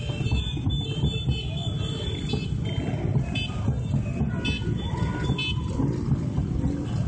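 Many motorcycle engines running in a slow, crowded convoy, with horns sounding now and then.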